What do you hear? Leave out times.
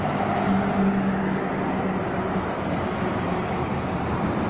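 Steady road traffic, cars passing on the street with tyre and engine noise.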